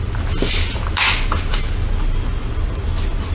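Handheld stapler being pressed shut through folded paper: two sharp snaps about a second and a half apart, the second the louder, with a few softer clicks between and after.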